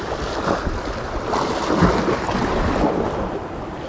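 Wind buffeting the microphone over sea water lapping at a harbour wall, a steady rushing noise with a louder burst about two seconds in.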